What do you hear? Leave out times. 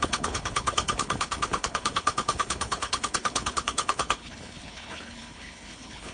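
Hydraulic rock breaker on a Hidromek 140 excavator hammering rock with a rapid, steady train of blows over the diesel engine.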